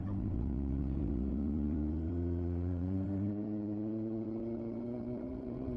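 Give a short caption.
Motorcycle engine pulling under acceleration.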